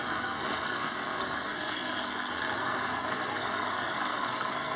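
Maruti 800's three-cylinder petrol engine idling steadily after a cylinder head overhaul, running smoothly with no misfiring or jerking.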